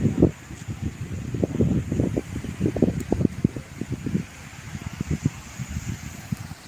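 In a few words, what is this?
wind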